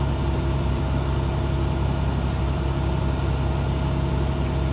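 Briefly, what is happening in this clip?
School bus engine idling steadily, heard from inside the cabin at the driver's seat.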